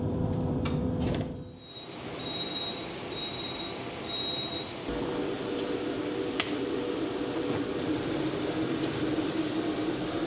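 Steady electric hum of a city bus, with three short high beeps about two to four seconds in and a couple of sharp clicks later on.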